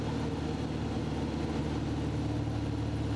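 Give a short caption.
Piston engine and propeller of a Van's RV light aircraft, heard inside the cockpit as a steady drone. Its pitch shifts in steps several times as the power setting changes during aerobatic manoeuvres.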